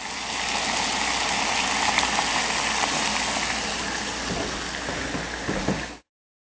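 Water at a rolling boil in a small pot heated by a homemade water-bottle alcohol stove burning denatured alcohol: a steady bubbling hiss with fine crackle. It cuts off suddenly about six seconds in.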